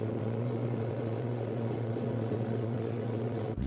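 Steady low hum and hiss of room tone, with faint, quick light ticks of a felt-tip marker tapping short strokes onto paper. The background changes abruptly shortly before the end.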